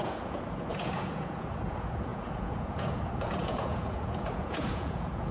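A few light knocks and clicks, with some rubbing, from hands handling the plastic fire-alarm devices on a demonstration board, over steady room noise.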